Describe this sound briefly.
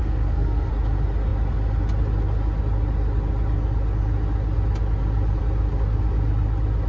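Caterpillar 3406E inline-six diesel of a Freightliner FLD120 running steadily as the truck rolls slowly through a yard, a low drone heard from inside the cab. A few faint clicks.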